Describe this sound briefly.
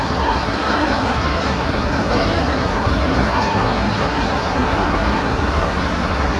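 Steady background rumble and hiss.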